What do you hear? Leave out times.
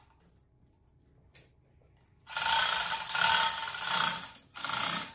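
Manual chain hoist being worked by hand: the chain rattling through the hoist with its gearing clicking.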